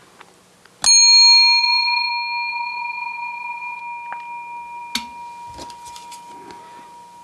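A small bell struck once about half a second in, ringing with a clear tone and bright overtones that slowly fade away. A few light knocks and handling clicks follow in the second half.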